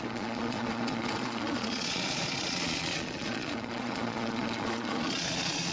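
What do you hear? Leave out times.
Drill press motor running steadily while a 7/8-inch spade bit bores holes through half-inch pine, the cutting noise swelling each time the bit is fed into the wood.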